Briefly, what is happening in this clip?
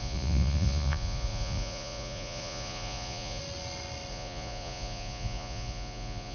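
Electric radio-controlled Carl Goldberg Husky 400 park flyer in flight: a steady motor-and-propeller whine whose pitch drifts slightly up and down as the plane moves. Three spells of low rumble come and go.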